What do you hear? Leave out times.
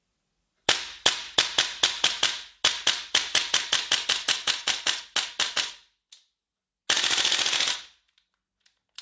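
Tokyo Marui M4 MWS gas blowback airsoft rifle: a sharp clack as the magazine seats. After a pause, two rapid strings of shots follow, each shot a sharp clack of the bolt cycling.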